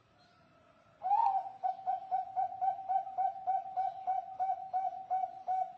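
Bangkok-bred zebra dove (perkutut) singing: a long run of quick, even coos on one pitch, about three a second, starting a little under one and a half seconds in and closing with a longer held note.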